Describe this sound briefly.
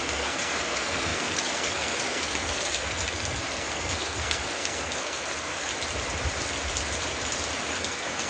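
Steady rain: an even hiss with the patter of individual drops.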